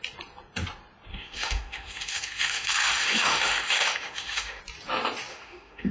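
A foil trading-card pack being torn open and its wrapper crinkled, with a few light knocks of cards being handled. The crackling is densest in the middle.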